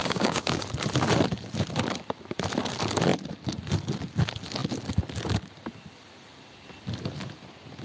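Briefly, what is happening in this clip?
Irregular crackling and rumbling noise on a handheld phone's microphone as it is moved and rubbed.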